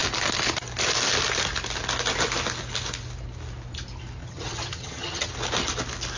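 Plastic snack bag of Hot Cheetos crinkling as it is handled, loudest over the first two seconds, then softer crackling rustles.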